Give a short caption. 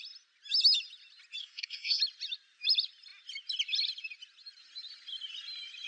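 Lesser whistling ducks calling.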